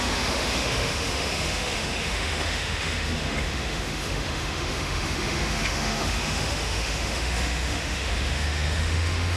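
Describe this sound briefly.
Ford Transit fire-brigade van's engine running as it pulls away and drives past.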